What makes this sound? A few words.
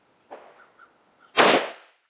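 rifle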